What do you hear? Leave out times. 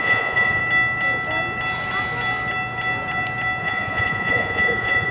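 Railway level-crossing warning bell ringing steadily and rapidly as the crossing signals flash.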